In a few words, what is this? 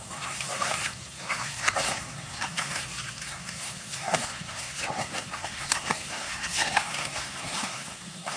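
water splashing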